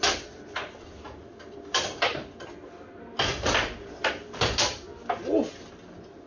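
Foosball table in play: the ball being struck by the rod figures and knocking against the table, a string of sharp clacks at irregular intervals, busiest from about three to four and a half seconds in.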